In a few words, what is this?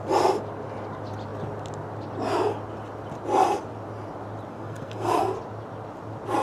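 breathing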